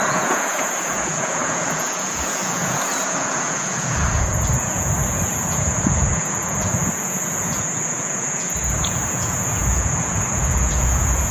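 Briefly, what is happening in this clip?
Steady high-pitched drone of insects.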